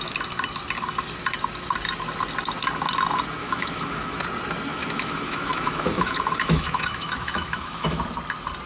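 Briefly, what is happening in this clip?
Black & Decker Spacemaker drip coffee maker brewing: coffee dripping and trickling from the brew basket into the glass carafe.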